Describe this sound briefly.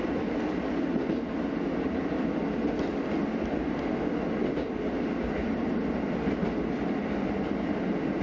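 KiHa 54 diesel railcar running steadily along the line, heard from inside its driver's cab: an even rumble of engine and wheels on rail.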